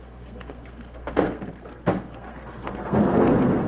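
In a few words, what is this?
thunderstorm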